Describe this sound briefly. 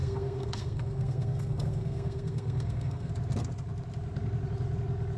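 Boat outboard motor running steadily, a constant low engine hum. A few sharp knocks sound over it.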